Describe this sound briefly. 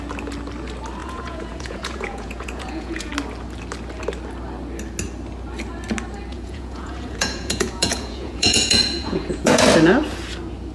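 A metal utensil stirring beaten raw eggs with chopped vegetables in a bowl, scraping and clinking against the bowl in many small taps.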